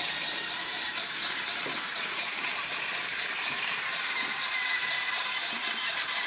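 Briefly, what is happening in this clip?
Battery-powered TrackMaster Spencer toy engine running along plastic track: a steady motor whir with the rattle of its wheels and tender on the track.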